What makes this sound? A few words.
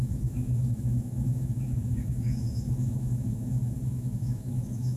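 rumble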